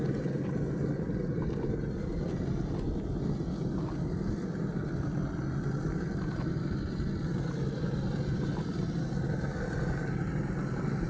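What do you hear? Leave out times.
Traxxas TRX-4 K5 Blazer 1/10-scale RC crawler running, a steady low drone.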